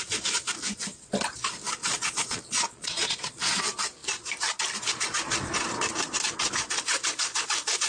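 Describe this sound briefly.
Metal spoon scraping and pressing chili powder through a fine stainless-steel mesh strainer, quick repeated rasping strokes.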